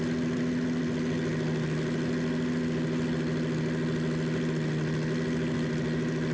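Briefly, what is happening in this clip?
Pre-war racing car engines running.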